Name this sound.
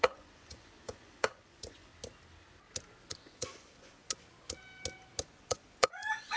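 rooster, grinding stone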